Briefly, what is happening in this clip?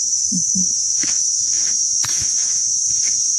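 Steady high-pitched drone of an insect chorus in the forest.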